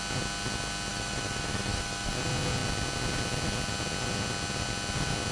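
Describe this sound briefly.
Steady electrical hum and hiss with many fixed tones, the noise floor of the narration microphone's line picking up mains interference.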